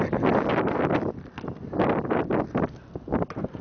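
Wind buffeting the microphone in loud, uneven gusts that ease off in the last second or so.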